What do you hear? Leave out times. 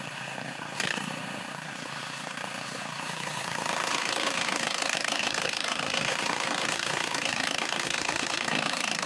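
Cub Cadet snowblower engine running steadily under load while clearing snow.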